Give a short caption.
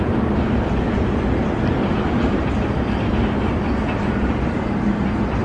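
R188 subway train running on the track: a steady rumble of wheels and motors.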